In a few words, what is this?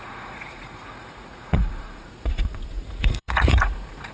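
kayak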